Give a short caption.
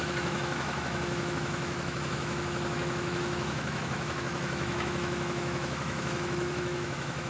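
Hydraulic static pile driver's power unit running steadily with a constant hydraulic whine.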